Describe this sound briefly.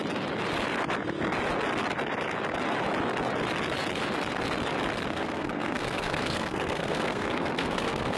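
Steady wind rushing over the microphone of a moving vehicle, with motorbike and road noise running underneath.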